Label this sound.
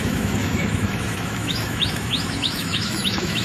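bird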